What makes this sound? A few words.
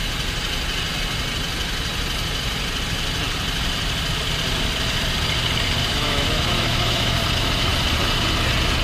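miniature train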